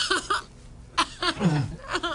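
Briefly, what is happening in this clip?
Gasps, whimpers and strained cries of a struggle.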